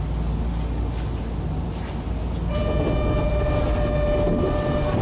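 Low steady rumble of a Kyoto Municipal Subway Tozai Line train at the platform. About two and a half seconds in, a steady signal tone with several overtones sounds for about three seconds, with a sharp knock near the end.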